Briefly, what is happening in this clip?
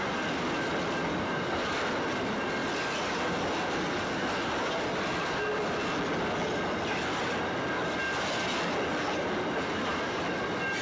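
Aurizon grain train's hopper wagons rolling past: steady wheel-on-rail noise with a clickety-clack of wheels over rail joints and a thin, steady squealing whine from the wheels.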